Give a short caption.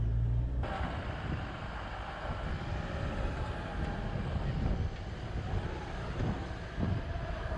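Four-wheel-drive ute driving on a soft sand track: engine running with tyre and wind noise.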